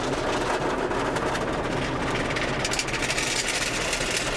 Hoofddorp, Nederland - Car Wash
The first half of a 6 minute carwash, that operates fully automatically.
9 August 2012, 10:54